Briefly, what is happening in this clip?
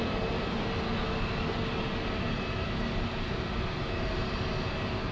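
Jet aircraft engines running steadily: a low rumble with several fixed whining tones on top, holding level throughout.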